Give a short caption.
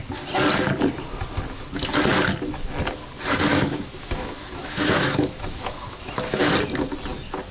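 Hand-operated pump faucet being worked stroke by stroke, each stroke sending a gush of water splashing into a mug in the sink basin.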